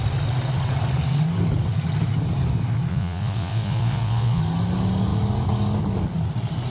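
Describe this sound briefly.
Demolition derby cars' engines running and revving together, their pitch rising and falling as the drivers rev.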